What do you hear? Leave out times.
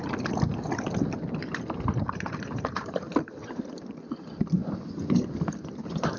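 Mountain bike rolling fast down a rough dirt and rock singletrack: tyres crunching over loose stones and roots, with the bike rattling and clattering in a dense run of irregular knocks.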